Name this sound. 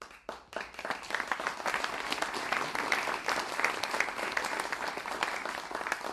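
audience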